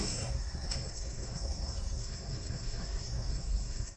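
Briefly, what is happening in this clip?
Steady high chirring of insects.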